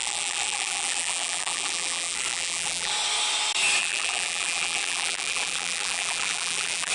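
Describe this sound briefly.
Electric angle grinder cutting into the metal of an e-bike frame.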